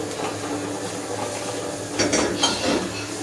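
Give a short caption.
Light clinks of a steel pot and metal utensils over a steady faint hiss.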